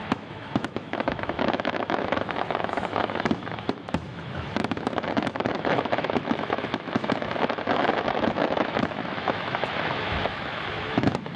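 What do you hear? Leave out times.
Aerial fireworks shells bursting in quick succession, a dense run of bangs over a continuous crackle of bursting stars.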